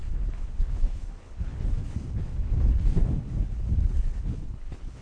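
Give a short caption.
Wind buffeting the microphone in uneven gusts, a low rumble that swells and eases.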